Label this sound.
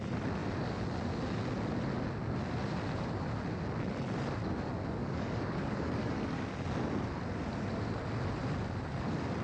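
drone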